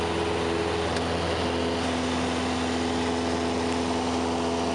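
Cessna 172's four-cylinder Lycoming engine and propeller droning steadily at climb power, heard inside the cabin. The tone shifts slightly about a second in.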